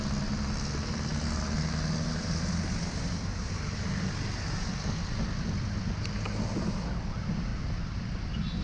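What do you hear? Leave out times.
Busy city road traffic heard from a bicycle riding in the bike lane: a steady, heavy low rumble of passing engines.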